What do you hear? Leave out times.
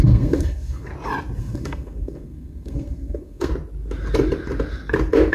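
Hard plastic toy parts being handled and fitted together, with a few scattered light knocks and clicks.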